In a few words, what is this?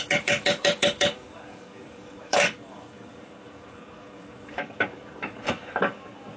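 water tap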